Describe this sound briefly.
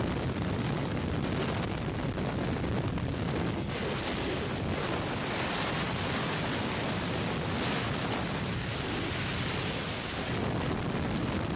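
Strong wind buffeting the microphone: a loud, continuous rushing rumble with no clear tone.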